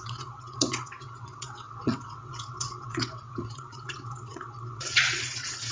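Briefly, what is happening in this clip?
A wooden spoon stirring a thick tomato sauce in a pan: wet squelching with scattered plops and light taps.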